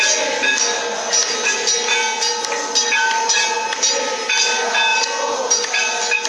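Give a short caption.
Temple aarti: bells and metal percussion struck in a fast, even rhythm over steady held tones, loud and unbroken.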